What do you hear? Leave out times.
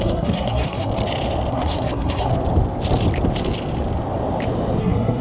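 Steady wind rumble on the microphone over open, choppy water, with scattered light clicks and rattles from the caught spotted seatrout and the hard-bodied lure hooked in its mouth as they are handled.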